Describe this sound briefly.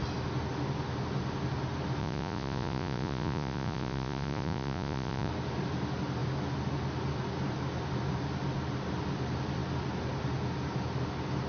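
Kubota SVL95-2S compact track loader running a GyroTrac 500HF forestry mulching head: the diesel engine and hydraulics run steadily at high speed in an unbroken, even drone.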